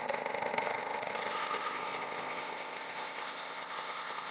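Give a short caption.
Drill press running with its twist bit cutting into a rusty steel bar: a steady motor hum with a high whine from the cut.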